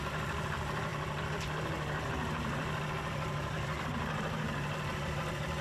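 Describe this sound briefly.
Boat engine idling steadily, an even low hum that holds unchanged throughout.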